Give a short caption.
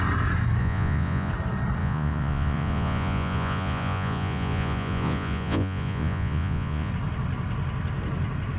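Ford 6.0 Power Stroke V8 turbo diesel idling steadily.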